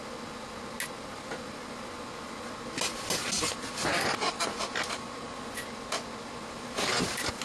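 The rotary range switch of a BK Precision 2703C multimeter being turned by hand, clicking through its detents. There is a single click about a second in, then two bursts of sharp clicks and clatter, each lasting one to two seconds.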